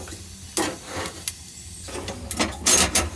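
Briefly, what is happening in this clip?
Split kindling sticks being loaded into a small steel wood stove.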